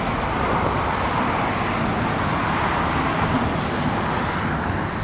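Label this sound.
crossing bell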